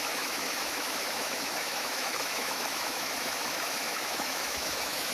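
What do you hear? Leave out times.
Water of a small waterfall running and splashing down a mossy rock face: a steady, even rush.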